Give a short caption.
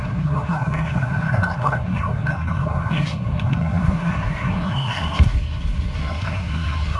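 Simulated rocket-launch rumble played through a ride capsule's speakers, a heavy steady low noise.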